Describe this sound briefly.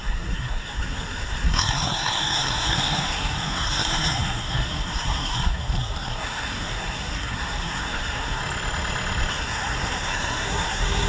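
Kubota M6040SU tractor's four-cylinder diesel engine idling steadily.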